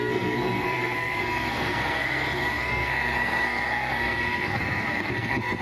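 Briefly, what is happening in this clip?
DeWalt rotary polisher running steadily with its pad pressed on a car's paint: a steady motor whine that wavers slightly in pitch now and then.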